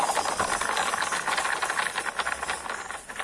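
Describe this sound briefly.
Radio-controlled model truck driving over grooved concrete.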